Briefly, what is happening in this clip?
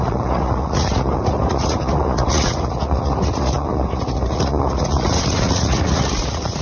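Yamaha R15 V3 motorcycle at highway speed: its single-cylinder engine and wind rushing over the microphone make a steady, dense din.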